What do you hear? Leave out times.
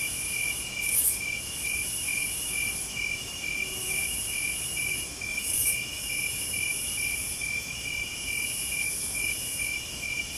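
Night insects chirping steadily.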